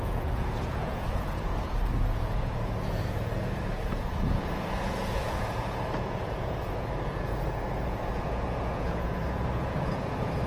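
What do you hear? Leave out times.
Heavy rotator tow truck's diesel engine running under hydraulic load as the boom lifts a box truck, its note stepping up and down as the controls are worked.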